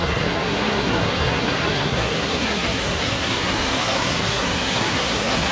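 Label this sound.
waterfall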